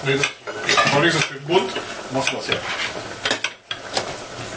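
Stainless-steel mixing bowls clinking and clattering as they are handled and set down on a wooden counter, with several sharp metal clinks.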